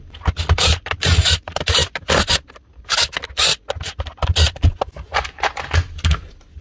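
Hedge trimmer parts being handled and moved about on a workbench during disassembly: an irregular run of short scrapes and clicks.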